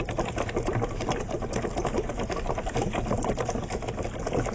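CO2 gas from a tank regulator bubbling steadily through a small water bottle, a fast, even stream of small bubbles. The bubble rate shows how much CO2 is flowing to anesthetize the flies.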